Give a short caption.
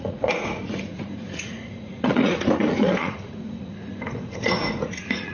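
Spoon clinking and tapping against a glass spice jar and a metal cooking pot in irregular clicks.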